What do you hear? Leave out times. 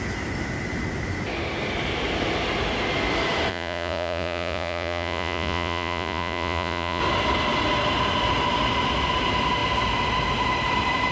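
Bangkok MRT Blue Line electric metro train pulling into the platform and slowing down, rumbling louder as it arrives with a motor whine that falls in pitch as it brakes.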